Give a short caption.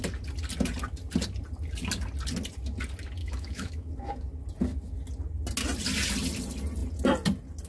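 Squid pieces being rinsed by hand in a stainless steel bowl at a kitchen sink: water sloshing and splashing.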